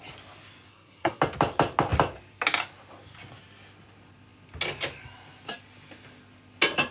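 Pots and pans clattering on a gas hob: a quick run of metal knocks about a second in, then a few more knocks spread through the rest, as a saucepan of rice is set on the hob grate beside a lidded pan.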